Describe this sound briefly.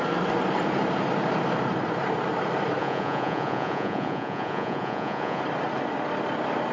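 Diesel engine of a 1988 Peterbilt 357 tandem-axle rollback truck idling steadily.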